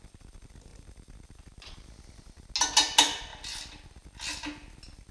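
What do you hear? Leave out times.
Steel hand tools clinking on metal as the bolts of an alternator mounting bracket are snugged down with a socket wrench: quiet handling.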